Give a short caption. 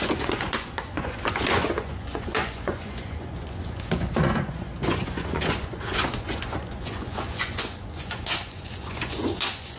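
Paper gift bag and shiny gift-wrapping paper rustling and crinkling as presents are unwrapped by hand, in an irregular run of crackles and rustles.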